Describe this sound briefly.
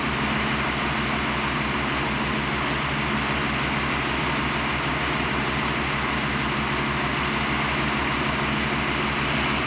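Diesel engine of a tractor and the portable air compressor it tows running steadily at constant speed, with a constant hiss of compressed air and water blowing out of a borewell.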